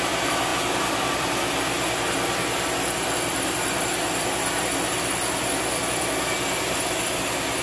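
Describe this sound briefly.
Sawmill band saw running steadily while cutting along a long, dry hardwood beam.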